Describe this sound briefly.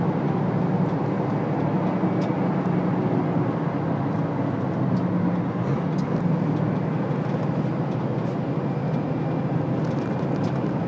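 Steady low engine drone and tyre-on-road noise heard from inside a large road vehicle driving at speed, with occasional faint clicks.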